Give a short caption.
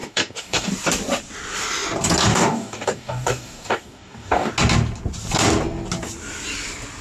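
Campervan kitchen drawers and cupboard doors being opened and shut by hand.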